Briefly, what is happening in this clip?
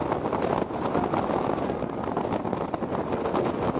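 Wind buffeting the camcorder's microphone: a steady rushing, rumbling noise that flickers slightly in level, with no clear single event standing out.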